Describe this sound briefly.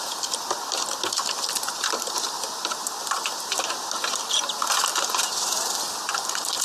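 European greenfinches pecking at peanuts through a mesh feeder bag: a steady run of quick, irregular clicks and taps.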